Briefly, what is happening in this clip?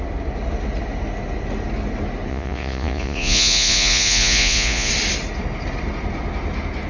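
Canadian Pacific freight train rolling past: diesel locomotives running with a steady low rumble over the sound of the cars on the rails.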